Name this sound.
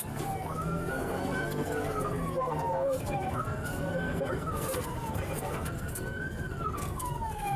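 police siren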